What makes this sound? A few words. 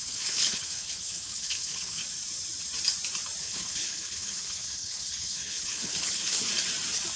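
ambient noise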